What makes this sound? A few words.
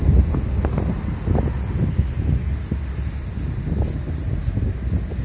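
street noise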